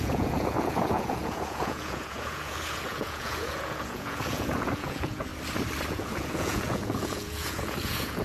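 Small rental motorboat under way: a steady low engine hum under the rush of water along the hull, with wind buffeting the microphone in gusts.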